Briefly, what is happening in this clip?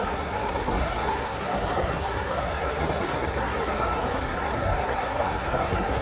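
Water rushing steadily over a small stepped stone weir, a continuous even rush with no breaks.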